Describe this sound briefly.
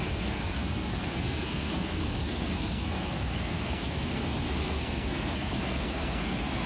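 Water rushing through the open sluice gate of a river barrage, a loud, steady rush of churning white water.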